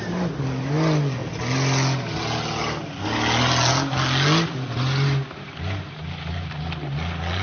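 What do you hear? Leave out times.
Jeep Cherokee XJ engine revving hard.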